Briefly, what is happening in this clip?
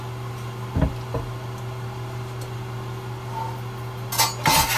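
Slotted metal spoon clicking and scraping against a frying pan as a tempering of dals, red chillies and curry leaves is stirred in sesame oil.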